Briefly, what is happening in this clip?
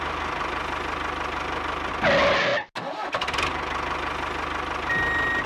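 Small toy motor running.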